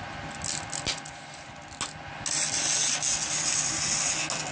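A steel tape measure being handled: two sharp metallic clicks about a second apart, then a hiss of about two seconds as its blade is pulled out. Under it runs the steady hum of a Mingda Magician Pro 2 3D printer printing.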